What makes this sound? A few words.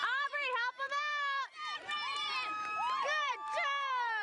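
crowd voices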